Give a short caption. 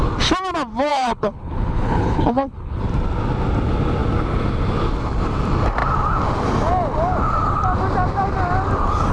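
Motorcycle riding at highway speed: steady wind rush over the microphone with the engine running underneath.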